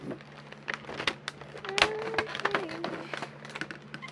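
Clear plastic bag of miniature toy food pieces crinkling as it is handled and opened, with irregular crackles and small plastic clicks. A short hum sounds about halfway through.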